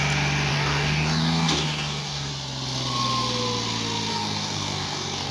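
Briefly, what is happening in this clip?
John Deere 5039D tractor's three-cylinder diesel running steadily and hard under load as it drags a disc harrow through dry soil.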